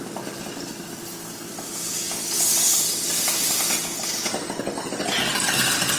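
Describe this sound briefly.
Water bubbling through a tall glass bong's stacked percolators as a long hit is drawn.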